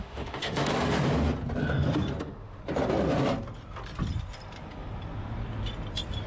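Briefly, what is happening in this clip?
A tire tie-down strap being fitted and tightened on a car-hauler deck.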